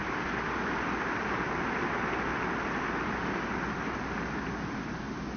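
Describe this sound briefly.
Steady hiss and low hum of an old cassette recording during a pause in a talk.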